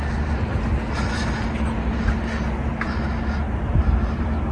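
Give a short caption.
Steady low rumble with a constant hum of running machinery.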